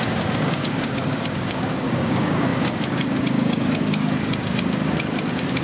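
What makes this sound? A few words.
typewriter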